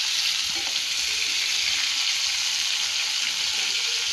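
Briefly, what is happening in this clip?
Sliced ivy gourd (kovakkai) sizzling in hot oil in a pan while a spatula stirs it through, a steady frying hiss.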